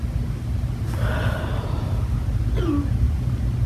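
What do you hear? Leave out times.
A person's short, breathy sounds without words, three of them, the last one falling in pitch, over a steady low hum.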